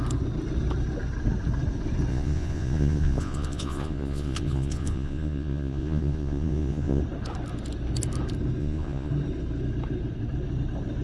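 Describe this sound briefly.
Boat motor running steadily with a low hum while the boat is underway. Scattered clicks and scrapes close to the microphone come and go.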